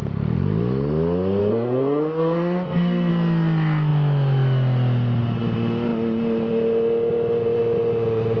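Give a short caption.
Yamaha Tracer 900's three-cylinder engine through an Akrapovič full titanium exhaust, heard from the rider's seat and accelerating hard.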